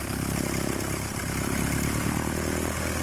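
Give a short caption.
Piper PA-18 Super Cub's piston engine and propeller running.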